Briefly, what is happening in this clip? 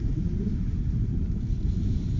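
Wind noise on a chest-mounted GoPro camera's microphone while riding a bicycle along city streets, with the hum of traffic mixed in.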